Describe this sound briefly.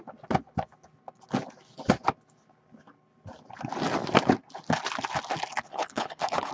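A 2019-20 O-Pee-Chee Platinum hockey card hobby box being unwrapped and opened by hand, and its foil packs taken out and stacked.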